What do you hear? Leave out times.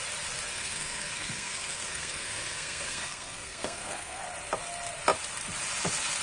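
Stir-fried noodles and shredded cabbage sizzling in a non-stick frying pan with a steady hiss.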